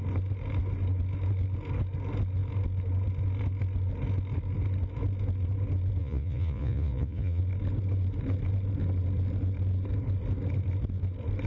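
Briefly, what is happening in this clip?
Steady low hum and rumble with frequent small knocks, picked up through a seat-post mounted GoPro Hero 2 housing as the bicycle rolls over pavement.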